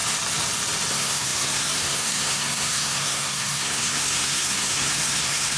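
Beef steaks sizzling in a hot ridged grill pan, a steady frying hiss.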